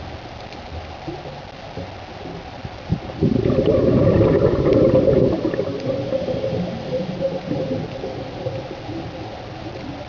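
Underwater ambience with a loud burst of bubbling from about 3 to 5 seconds in, typical of a diver exhaling through a regulator, fading away afterwards.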